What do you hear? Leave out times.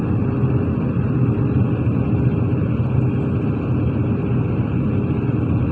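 Heavy diesel engines of earthmoving machinery running steadily, a continuous low drone with a constant pitch.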